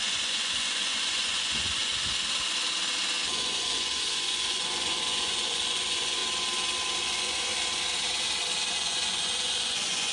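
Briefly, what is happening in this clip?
Hydraulic wall saw running its large diamond blade through a reinforced-concrete foundation: a steady, loud, high cutting noise with a hum from the drive, its tone shifting slightly a few times.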